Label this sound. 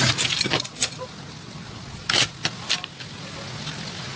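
bamboo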